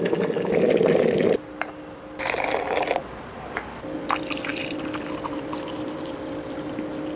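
Hot water and coffee being poured while coffee is made with an electric kettle and a French press: a loud pour at the start and a shorter one about two seconds in, then a quieter, steadier sound with a faint hum.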